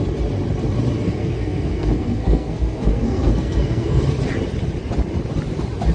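Class 455 and 456 electric multiple units moving past along the platform: a steady rumble of wheels on rail and traction motors.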